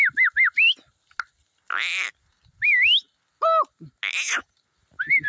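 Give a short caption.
Sheep bleating now and then from a grazing flock, some calls clear and some harsh. Between the bleats come short, high, wavering whistled calls that repeat several times.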